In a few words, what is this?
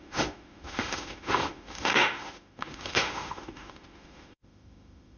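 slime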